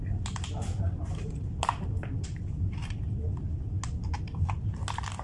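Scattered plastic clicks and scrapes as a red manual call point is handled and pushed into its wall box, with one sharper click about one and a half seconds in.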